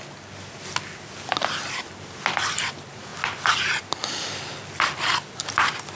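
Chef's knife chopping raw chicken breast on a cutting board: about nine sharp knocks of the blade hitting the board at an uneven pace.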